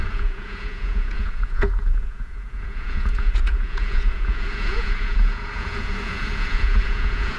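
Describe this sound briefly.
Skis hissing through deep powder snow, the hiss swelling and fading with each turn, over a low rumble of wind buffeting the camera microphone.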